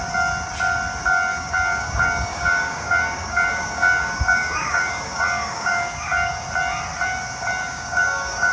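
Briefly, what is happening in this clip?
Japanese railway level-crossing alarm bell ringing, a fast, even, repeating ding over a low rumble, warning of an approaching train.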